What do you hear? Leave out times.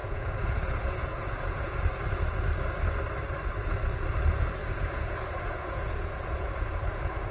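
Lionel three-rail toy trains running on the layout.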